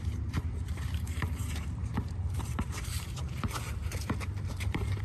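Basketball dribbled on a concrete court: about seven sharp bounces, roughly one every two-thirds of a second, over a low steady rumble.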